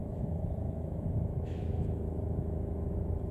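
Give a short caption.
Eurocopter EC225 Super Puma helicopter on its landing approach: the main rotor and twin turboshaft engines make a steady, low rumble with many hum tones.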